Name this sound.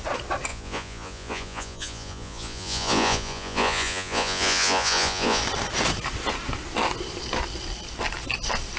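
chewing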